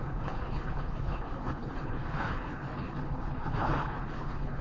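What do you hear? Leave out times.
Steady road and engine noise inside a moving car's cabin at about 35 mph, with a muffled, unintelligible voice underneath.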